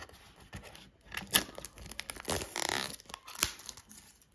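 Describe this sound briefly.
Close-up unboxing sounds: plastic wrap on a cardboard box being cut and torn off, the box handled, and a plastic bag crinkling, in irregular bursts of tearing and rustling with a few light knocks.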